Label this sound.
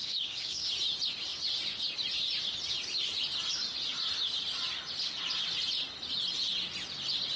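songbird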